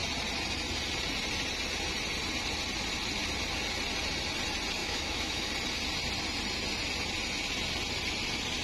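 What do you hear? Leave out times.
Band sawmill running steadily, not cutting.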